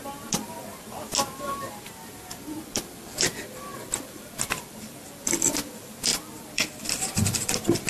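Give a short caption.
Aluminium foil tape crackling and clicking as it is rubbed and pressed down onto a hard plastic fishing lure with a small metal cylinder: scattered sharp clicks.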